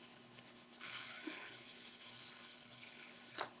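Angled makeup brush brushing powder bronzer: a soft, high hiss that starts about a second in and lasts a couple of seconds, followed by a single sharp click near the end.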